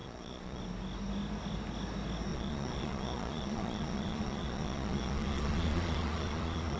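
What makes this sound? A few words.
diesel locomotive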